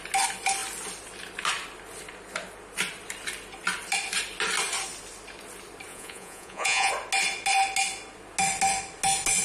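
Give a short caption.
A spoon stirring and scraping inside a metal pressure cooker, mixing soaked chana dal with minced chicken and spices. It makes irregular clinks and knocks against the pot's sides, some of them ringing.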